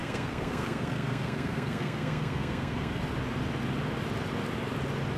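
A steady low hum over a constant rumbling noise, with no clear animal calls standing out.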